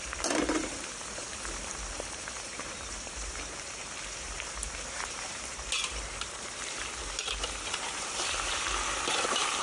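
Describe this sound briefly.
Chicken and jackfruit pieces sizzling in a stainless steel pot while being stirred.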